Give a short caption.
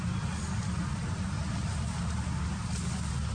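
Steady low rumble under a fainter even hiss.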